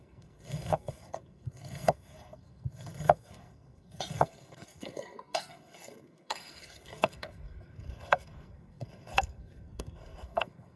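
Chef's knife chopping onion on a wooden cutting board: sharp knocks of the blade on the board, roughly one a second. Around the middle the blade scrapes across the board, sweeping the chopped onion into an enamel bowl.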